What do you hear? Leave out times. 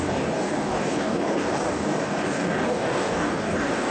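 R-68 subway train running at speed on steel track, a loud steady rumble of wheels and running gear heard from inside the front car, with a few sharp clicks along the way.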